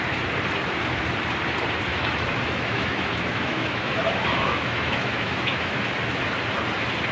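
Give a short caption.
Heavy rain pouring steadily onto a wet yard and its plants.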